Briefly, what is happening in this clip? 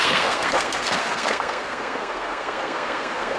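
River water rushing steadily over a riffle.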